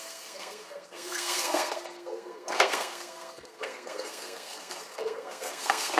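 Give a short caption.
A bag crinkling and scraping as it is slid back and forth across a wooden floor with a cat inside, in irregular bursts of rustling.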